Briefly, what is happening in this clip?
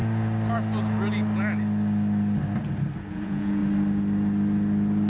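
Honda Civic Si's 2.4-litre four-cylinder engine heard from inside the cabin while driving: a steady drone.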